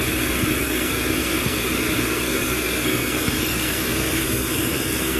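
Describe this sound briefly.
Glassworking bench torch flame burning steadily with an even rushing noise as tubing is heated in it, and a faint steady low hum underneath.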